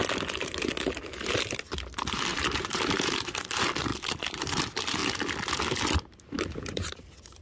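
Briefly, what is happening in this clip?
Plastic snack wrappers and the coated lining of a small drawstring bag crinkling and rustling as wrapped snacks are handled and packed into the bag, in bursts with brief pauses between them.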